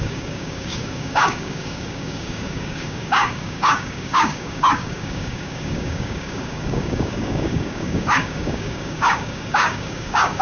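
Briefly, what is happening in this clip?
A dog barking repeatedly, short sharp barks in quick runs of two to four with brief pauses between.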